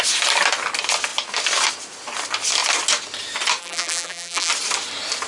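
Irregular rustling and crinkling with scattered small clicks, from things being handled on a workbench.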